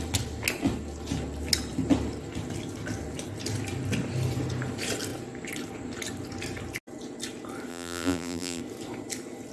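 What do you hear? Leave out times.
Eating by hand: fingers mixing and scooping rice with curry on a plate, and chewing, heard as many irregular small clicks.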